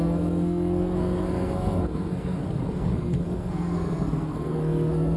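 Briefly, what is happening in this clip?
MINI John Cooper Works (F56) stock 2.0-litre turbocharged four-cylinder engine, heard inside the cabin, pulling hard at speed on track. Its note climbs slowly and drops back several times as the car lifts and shifts through the corners.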